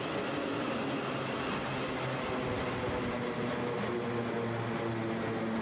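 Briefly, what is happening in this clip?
South Western Railway Class 450 Desiro electric multiple units passing close by on adjacent tracks: continuous wheel-on-rail rumble and clatter with electric traction whine.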